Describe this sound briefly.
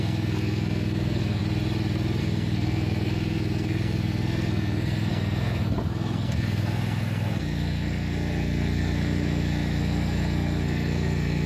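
Simplicity riding lawn tractor's engine running steadily under load as it pulls a weighted disc harrow through soil.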